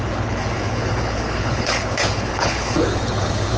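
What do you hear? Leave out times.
Chicken liver and egg curry simmering and bubbling in a frying pan, a steady hiss.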